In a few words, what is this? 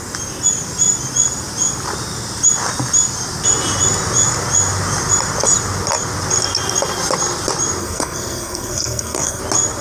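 pressure cooker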